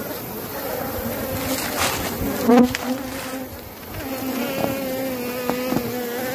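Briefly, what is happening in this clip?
Honey bees buzzing close to the microphone: a wavering, pitched drone of wings in flight that fades and returns.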